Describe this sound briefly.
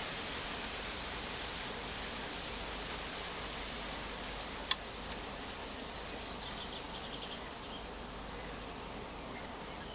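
Steady outdoor background hiss.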